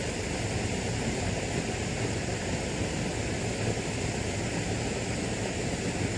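Steady outdoor background noise: an even rushing hiss with a low rumble and no distinct events.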